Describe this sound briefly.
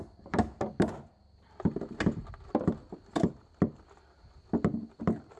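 Hammer striking nails in wooden porch deck boards, driving and setting them all the way in.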